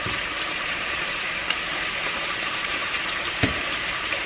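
Bacon strips frying at low heat in a stainless steel pan, a steady sizzle, with a single thump about three and a half seconds in.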